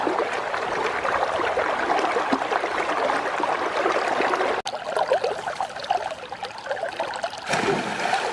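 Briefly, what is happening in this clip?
River water flowing and lapping close to the microphone.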